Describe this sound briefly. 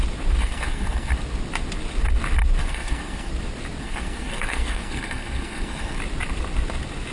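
Mountain bike riding fast down a dirt singletrack: low wind rumble on the microphone, tyre noise on dirt and many short knocks and rattles from the bike over roots and rocks.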